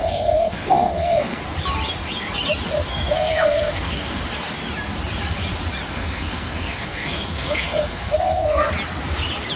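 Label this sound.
goose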